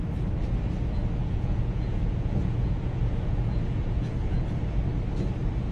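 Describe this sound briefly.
Moving coach bus: a steady low engine hum with road noise that does not change.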